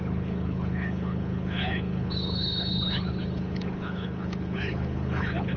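A referee's whistle blown once for about a second to start play, over a loud, steady, low motor drone that cuts off abruptly at the end, with a few short shouts from players.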